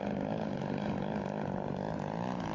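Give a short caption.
Large radio-controlled airplane's motor and propeller running in flight.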